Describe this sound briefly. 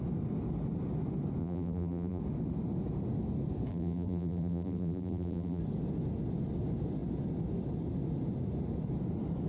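Steady cabin noise of a Boeing 737 airliner in flight: a continuous deep rush of jet engines and airflow heard through the fuselage.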